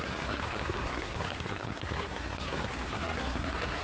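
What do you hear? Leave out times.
Steady rain falling.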